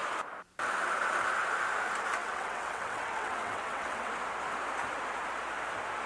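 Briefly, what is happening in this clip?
Steady rushing noise of model trains running on a large layout, picked up by an old VHS camcorder's microphone along with its tape hiss.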